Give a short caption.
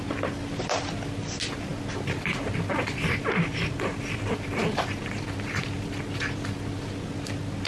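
Cats playing with a feather wand toy on a hard floor: scattered light taps and clicks of paws and toy.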